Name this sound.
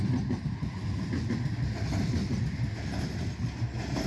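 tram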